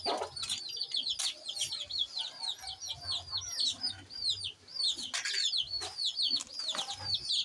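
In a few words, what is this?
chicks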